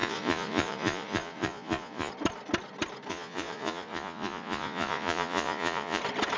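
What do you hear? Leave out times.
Ruston & Hornsby AP 6 hp single-cylinder stationary engine running steadily, with a fast, even clatter from its valve gear and firing.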